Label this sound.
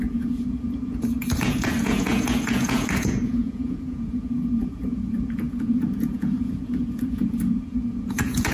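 slime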